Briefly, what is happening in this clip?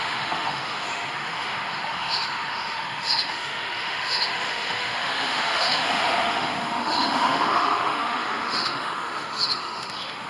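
Short high bird chirps repeated at uneven intervals, while road vehicles pass.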